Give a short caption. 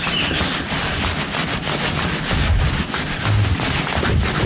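A baitcasting reel being cranked to retrieve a lure.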